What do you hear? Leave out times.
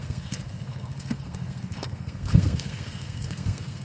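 Pond water splashing and trickling as hands work down through a floating clump of water hyacinth, with small clicks and rustles from the plants.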